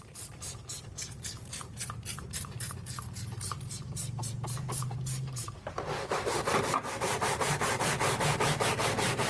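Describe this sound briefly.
Small bristle brush scrubbing the textured black plastic rear bumper trim of a Gen 1 Ford Raptor with a foaming cleaner, to lift the grime out of the faded plastic.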